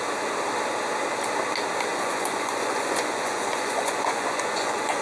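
Small, scattered clicks and taps of a plastic cable modem case being handled and turned over in the hands, starting about one and a half seconds in, over a steady hiss.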